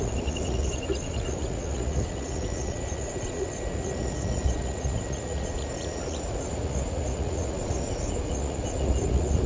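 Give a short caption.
Insects trilling steadily in a high, pulsing chorus.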